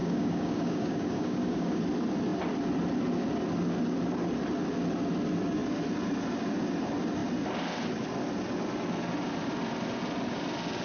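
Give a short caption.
Pneumatic rivet gun hammering hot steel rivets into a ship's hull plates, a continuous rapid rattle of blows.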